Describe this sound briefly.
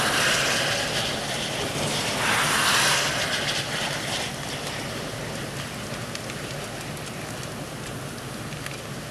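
Hurricane-force wind blowing hard across the microphone, with storm-surge waves breaking.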